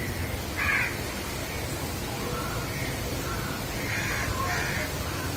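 Urad dal vadas sizzling steadily as they deep-fry in a pan of hot oil, with a bird calling several short times over it, loudest about half a second in.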